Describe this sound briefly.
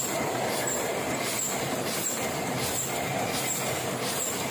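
Heidelberg GTO sheet-fed offset printing press running.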